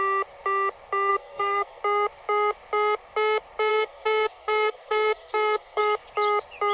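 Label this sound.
altimeter beeper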